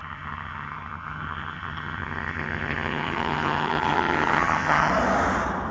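A road vehicle passes close by: its noise builds to a peak about four and a half seconds in, falls in pitch as it goes past, then drops away quickly. A steady low rumble runs underneath.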